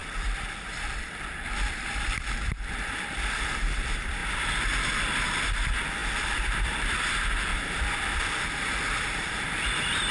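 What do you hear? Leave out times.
Skis scraping and hissing over packed, groomed snow during a fast downhill run, with wind rushing past the camera. The noise is steady.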